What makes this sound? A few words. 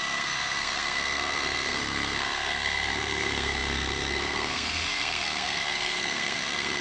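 jigsaw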